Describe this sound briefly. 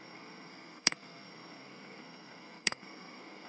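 Five sharp computer mouse clicks at uneven intervals, over a faint steady hiss.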